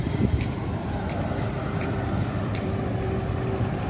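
Steady motor-vehicle rumble, with faint ticks about every two-thirds of a second.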